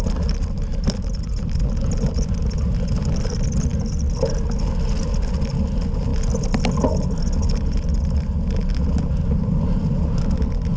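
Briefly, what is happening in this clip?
Steady loud rumble of wind and tyres from a cyclocross bike being ridden, with scattered clicks and rattles.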